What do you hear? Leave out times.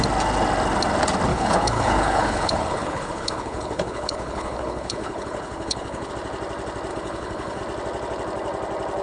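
Honda Cross Cub 110's small single-cylinder four-stroke engine running as the bike rides along.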